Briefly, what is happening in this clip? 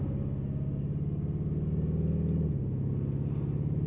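Twin-turbocharged 427 LS V8 of a Camaro SS, heard from inside the cabin while driving, running with a steady deep note.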